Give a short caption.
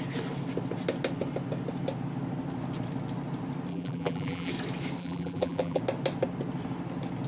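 Measuring spoons on a ring clicking and rattling against each other and the bowl as corn starch is scooped and tipped into a plastic mixing bowl of sauce, in scattered clusters over a steady low background hum.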